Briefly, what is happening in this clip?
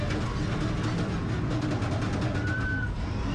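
Race car engine heard from inside the cabin under hard acceleration, its note climbing in pitch through the revs.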